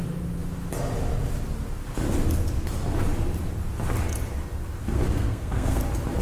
former Stasi hospital, Hobrechtsfelder Chaussee, Berlin-Buch, Deutschland - monitoring & power station, walk
strolling around in an abandoned power station of the former GDR goverment and Stasi hospital. It was a bit spooky to find one voltmeter working, showing full 230V, among dozens broken ones. Police siren suddenly, so I rather stopped recording and went invisible...
(Sony PCM D50, DPA4060)